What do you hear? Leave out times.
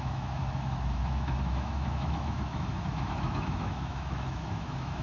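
Road traffic from a nearby highway.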